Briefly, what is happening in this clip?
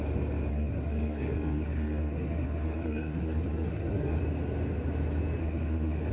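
Cabin of a New Taipei Metro Circular Line medium-capacity steel-wheel, steel-rail metro train running at speed: a steady low rumble of the wheels on the track, with a steady high-pitched whine over it.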